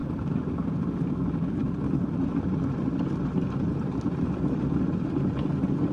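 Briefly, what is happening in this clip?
A steady, loud rumbling noise that starts a moment in.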